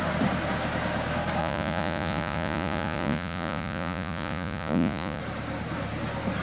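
Engine of a small farm tractor pulling a trailer, running steadily and slowly growing fainter as it moves away. There is a single loud thump about four and a half seconds in.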